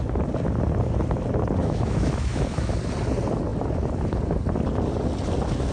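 Wind buffeting the microphone over the rush of water along the hull and bow wave of a boat under way.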